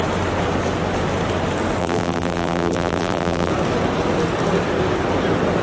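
Steady, even hiss-like background noise of a busy airport terminal, with a low hum underneath and no clear single event.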